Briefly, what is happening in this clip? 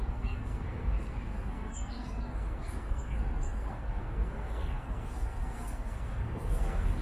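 Small birds chirping here and there among the trees, over a steady low rumble.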